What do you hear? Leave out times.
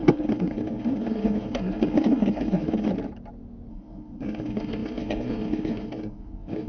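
Old electric sewing machine stitching fabric, running in spurts.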